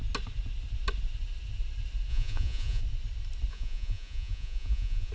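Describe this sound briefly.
Wind buffeting an action camera's microphone, a constant low rumble.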